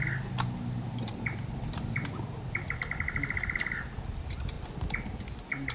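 A bird calling over and over: short single notes and rapid trills of about a second, three times, each a quick run of about twelve notes a second. Behind it runs a steady high-pitched insect drone.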